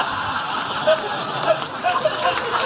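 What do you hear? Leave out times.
A crowd of listeners laughing together, a steady mass of many overlapping voices laughing and murmuring.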